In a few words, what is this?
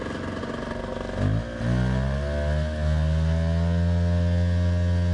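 ATV engine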